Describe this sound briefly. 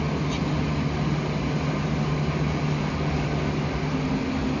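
A steady low mechanical hum over an even background rumble.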